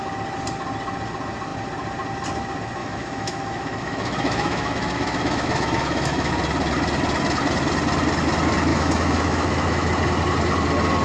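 CC 201 diesel-electric locomotive's engine running steadily as it pulls a train slowly past, with the rumble of the train growing louder about four seconds in.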